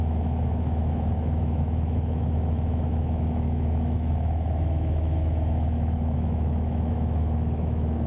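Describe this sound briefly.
Steady engine and propeller drone of a Piper PA-28-181 Archer's four-cylinder Lycoming O-360 in cruise flight, heard inside the cabin. It holds at an even, unchanging level.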